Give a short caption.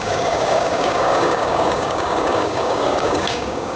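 Skateboard wheels rolling steadily over pavement, with a few sharp clacks.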